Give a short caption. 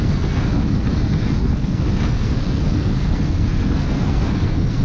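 Loud, steady wind buffeting the microphone, a continuous low rumble and rush with no breaks.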